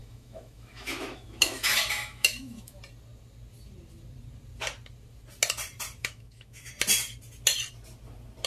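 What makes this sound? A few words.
kitchen utensils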